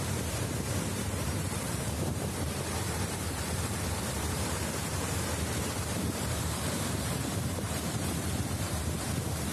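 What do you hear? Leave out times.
Mountain waterfall pouring onto rocks close by: a loud, steady rush of falling water.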